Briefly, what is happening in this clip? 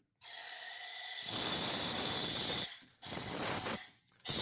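Compressed-air blow gun hissing in three loud bursts.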